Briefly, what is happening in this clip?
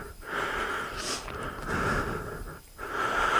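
Heavy, irregular breathing of a motorcycle rider picked up by a helmet intercom microphone, cutting in and out with short gaps.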